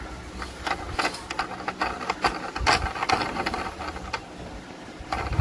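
Handling noise from a diecast toy Hummer H2 being turned over in the hands: irregular small clicks, taps and rubbing, with a couple of soft thumps near the end.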